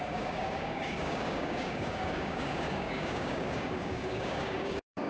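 Moscow Metro train running along the platform: a steady rumble of wheels and motors, with a faint whine that slowly falls in pitch. The sound cuts off abruptly near the end.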